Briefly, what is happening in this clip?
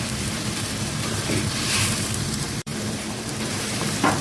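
Spicy seafood curry simmering and bubbling in a nonstick wok on a gas stove, a steady sizzling hiss over a low hum.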